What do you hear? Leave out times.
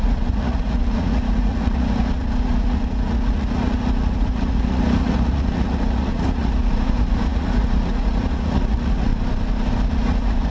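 1989 Ford Mustang Fox Body's engine at full speed on track.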